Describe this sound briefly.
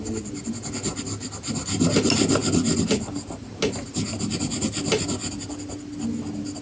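Pencil scratching and rubbing across paper in repeated strokes, faint and coming in swells.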